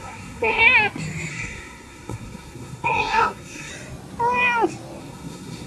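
Domestic cat meowing three times. The first call wavers in pitch, and the last falls away at its end.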